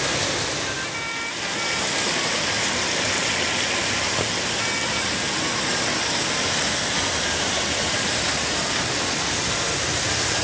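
Waterfall about 12 m high pouring into its plunge pool: a loud, steady rush of falling water that dips briefly about a second in.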